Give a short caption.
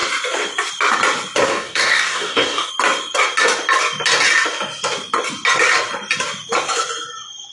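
A steel spoon scraping and knocking against a black metal cooking pot as a ginger, chilli and garlic paste is stirred into the masala.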